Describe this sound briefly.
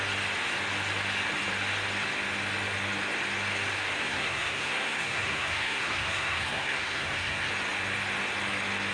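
Electric motor spinning a drum sander, with a bamboo spoon blank held against the abrasive sleeve: a steady sanding hiss over the motor's low, even hum.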